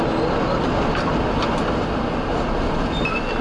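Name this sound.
truck horn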